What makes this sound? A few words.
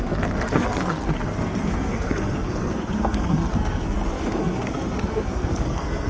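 stream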